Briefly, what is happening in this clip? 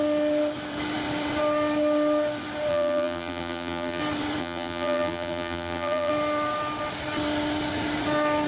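CNC router spindle whining at a steady pitch as it carves wood, over a constant hiss of cutting.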